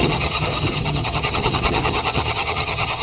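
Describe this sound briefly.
Baking soda being shaken through a fine plastic mesh sieve.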